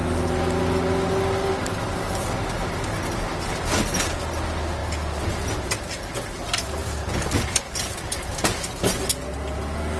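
VW T2 bus's air-cooled flat-four engine with a stainless single quiet-pack exhaust, heard from inside the cab. It pulls with a slowly rising drone, eases off for several seconds with a few sharp knocks and rattles, then picks up again with a rising drone about nine and a half seconds in.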